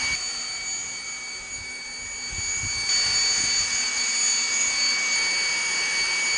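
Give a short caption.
Corded electric leaf blower running continuously, a rush of air under a steady high whine, as it blows snow off a car.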